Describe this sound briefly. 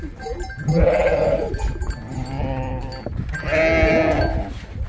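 Young goats and lambs bleating repeatedly.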